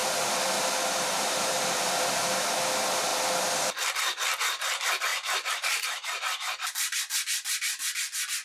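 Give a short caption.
A dark wooden handle scale ground on a small benchtop belt sander: a steady sanding hiss.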